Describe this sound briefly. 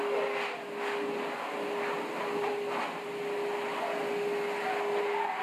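Pet grooming blower running with a steady hum and rush of air.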